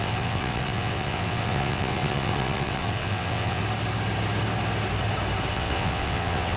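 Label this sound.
truck engine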